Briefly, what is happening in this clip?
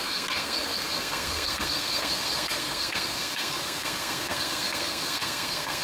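A blade chopping into a fresh wooden plank, splitting off chips as a crossbow stock is shaped.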